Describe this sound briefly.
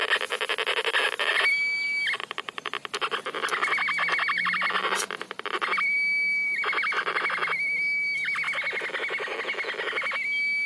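Terminator Pulse Hunter pulse-induction metal detector's audio with the sound threshold turned up.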